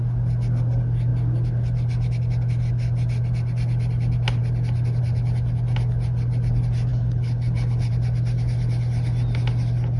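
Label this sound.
colored pencil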